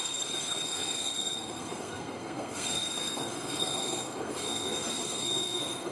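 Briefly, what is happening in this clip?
Passenger train coaches rolling past on a curve, steel wheels squealing against the rails in high, sustained tones that come and go several times over the steady rumble of the wheels.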